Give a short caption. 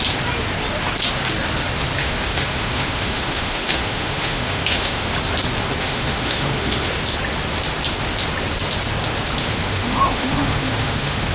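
Steady rain falling on wet pavement, an even hiss with frequent sharp individual drop hits close by.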